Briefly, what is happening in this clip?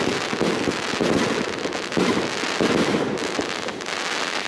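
30mm fireworks cake assortment firing in rapid succession.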